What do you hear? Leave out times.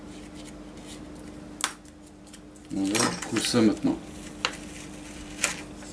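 Masking tape being handled on a small plastic model part: pressed, folded and crinkled.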